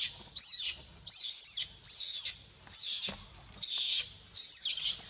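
Macaque screaming: shrill, high-pitched arching squeals repeated about every two-thirds of a second, roughly nine in a row.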